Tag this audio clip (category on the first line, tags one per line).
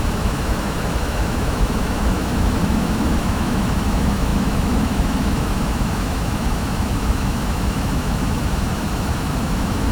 Soundscapes > Nature
phenological-recording
natural-soundscape
nature
meadow
raspberry-pi
alice-holt-forest
field-recording
soundscape